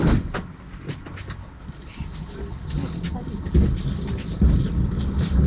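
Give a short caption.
Tram running, heard from inside the car: a steady low rumbling hum.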